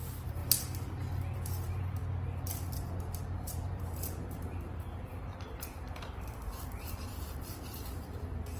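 Spline roller tool pressing rubber spline into the channel of an aluminium screen frame: scattered light clicks and scrapes, with one sharper click about half a second in. A steady low hum runs underneath.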